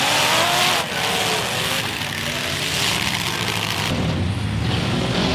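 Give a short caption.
Demolition derby cars' engines revving hard, their pitch rising and falling.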